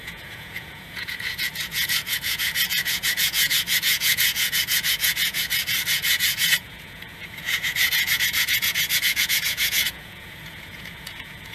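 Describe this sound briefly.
Sandpaper rubbed by hand on the steel blade of antique shears: quick back-and-forth scratching strokes in three bouts.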